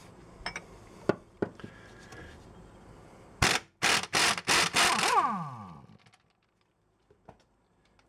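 Air impact wrench loosening the nut on the lower strut-to-steering-knuckle bolt in a rapid run of short hammering bursts about three and a half seconds in, then its motor winding down with a falling whine. A few sharp metal clinks of the tools come before.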